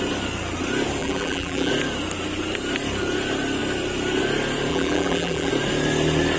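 Motorcycle engine running steadily while riding, with small rises and falls in pitch.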